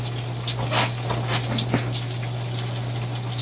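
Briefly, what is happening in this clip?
Rendered duck fat crackling and popping faintly in a hot roasting pan.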